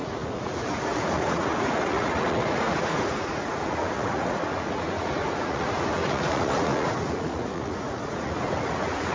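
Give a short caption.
Wind blowing across the microphone: a rushing noise that swells and eases in gusts.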